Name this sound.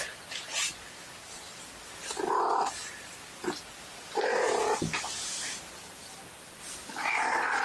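cat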